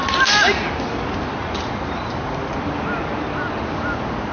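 Baseball field between pitches: a shout trails off, then one sharp smack about half a second in, then quiet open-air background with a few faint short chirps.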